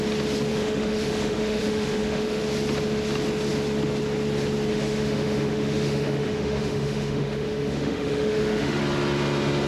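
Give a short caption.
Open motorboat's engine running steadily at speed, with water rushing past the hull and wind on the microphone.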